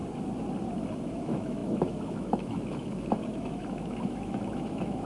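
Steady rushing noise with a faint tone that slowly wavers up and down, and a few soft clicks about one and a half to two and a half seconds in.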